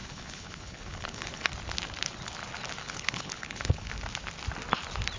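Dry ferns and brush crackling and popping as they burn at the edge of a creeping lava flow. The snaps are sharp and irregular, with one louder crack about three and a half seconds in.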